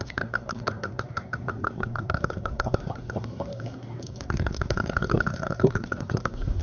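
ASMR mouth sounds close to a microphone: quick wet tongue and lip clicks, about six a second, with a few small upward-pitched pops in the middle and a denser run of clicks near the end.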